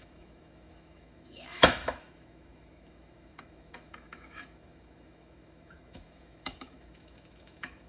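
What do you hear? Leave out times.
A spoon clinking and scraping against the metal pot of a pressure cooker while fat is skimmed off beef broth.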